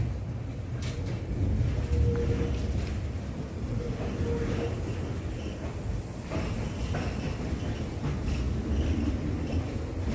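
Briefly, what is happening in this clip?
LVS-86K articulated tram running between stops: a steady low rumble of motors and wheels on the rails, with sharp clicks as the wheels cross rail joints.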